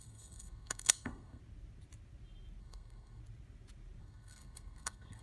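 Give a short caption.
Scissors cutting a strip of double-sided tape: a few sharp snips and clicks of the blades.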